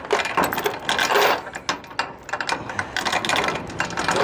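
Steel tie-down chain clinking and rattling in irregular clicks as it is pulled and hooked.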